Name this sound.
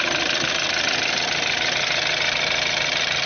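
car engine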